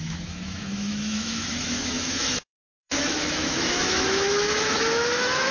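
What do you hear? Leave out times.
Mi-17-type helicopter's turbine engines starting up.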